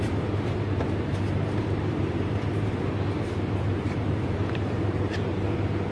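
A steady low machine hum, with a few faint light taps as a ball of dough is worked by hand on a plastic cutting board.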